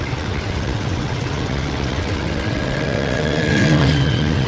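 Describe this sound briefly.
Constant motor rumble.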